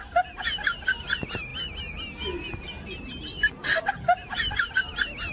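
Bird-like chirps and clucks over a wavering, whistle-like tone, starting over in a repeating loop about every four seconds.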